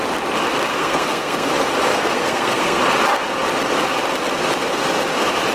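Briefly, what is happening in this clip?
Steady tyre and wind noise of a car driving at road speed on a highway.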